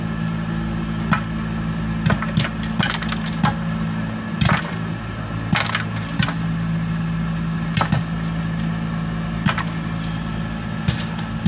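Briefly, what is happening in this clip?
Popcorn popping in a Todd English Robo Cooker.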